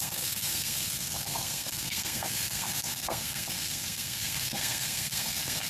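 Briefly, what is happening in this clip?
Chopped garlic and onion sizzling in hot oil in a stainless steel frying pan, stirred with a wooden spoon that scrapes and clicks against the pan, with an occasional louder knock.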